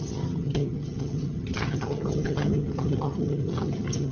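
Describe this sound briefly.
Hands squeezing and crushing wet hydrophobic chalk in a metal bowl of water: a steady, dense squelching and crumbling, with many irregular little crackles as clumps break apart.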